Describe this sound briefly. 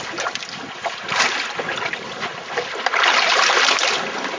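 Wind buffeting the microphone over water lapping against a small boat's hull at sea.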